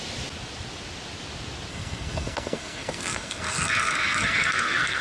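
A spinning reel being cranked, winding in line after a strike, with a steady whirring that starts abruptly a little past halfway and is preceded by a single sharp click.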